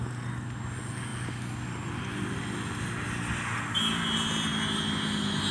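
An engine running steadily. About three and a half seconds in, a louder steady high whine and a deeper hum join it.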